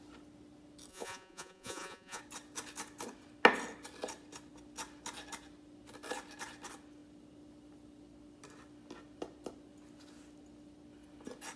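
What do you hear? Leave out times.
Chef's knife finely chopping onion on a wooden cutting board: runs of quick, light taps of the blade on the board in bursts with short pauses, and a few louder knocks.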